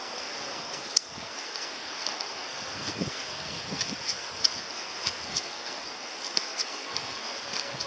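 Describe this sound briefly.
Footsteps crunching and scuffing on a leaf-strewn dirt path, irregular, with a few sharper snaps.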